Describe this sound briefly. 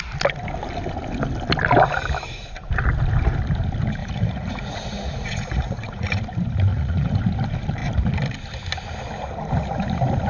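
Muffled water sloshing and gurgling heard through a camera submerged in the river, swelling and fading in waves.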